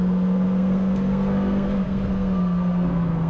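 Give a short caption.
Mini Cup race car's engine running hard under load, its note climbing slowly.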